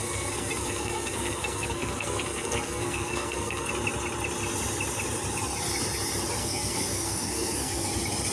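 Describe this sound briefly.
Tractor-driven Bhagat wheat thresher running steadily under load, its tractor engine and spinning drum and blower making an even mechanical drone with a hiss of chaff blowing out.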